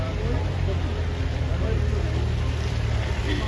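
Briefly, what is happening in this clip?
Vehicle engines running at low speed, an off-road jeep pulling slowly through the mud close by, over the talk of a crowd.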